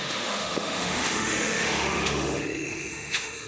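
A motorbike's engine passing on the road, growing louder through the middle and fading near the end, with a sharp tap about half a second in.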